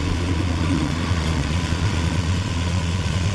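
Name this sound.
freight train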